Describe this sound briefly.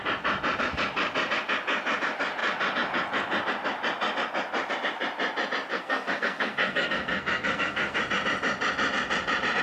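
Narrow-gauge Class K-37 2-8-2 steam locomotive's exhaust chuffing in a quick, even rhythm, the engine working hard.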